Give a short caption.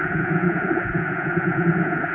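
Circuit-bent office telephone putting out a steady, harsh noise drone: a static-like hiss layered with several fixed buzzing tones that waver slightly as the hand works the rewired contacts.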